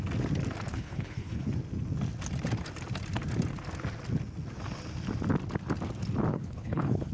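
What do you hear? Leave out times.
Wind buffeting the microphone while a mountain bike descends a rocky trail at speed, with a steady rumble of tyres on gravel and many short knocks and rattles from the bike over stones.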